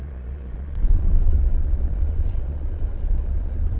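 Car interior noise while driving: a steady low engine and road rumble heard from inside the cabin, growing louder about a second in, with scattered light ticks and rattles.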